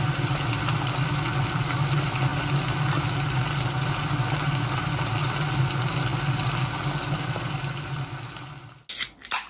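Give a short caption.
Food sizzling as it fries in a pan.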